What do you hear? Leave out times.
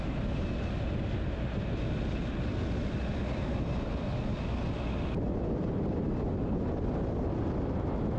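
Motorcycle riding at speed: a steady, loud rush of wind on the microphone over engine and road noise.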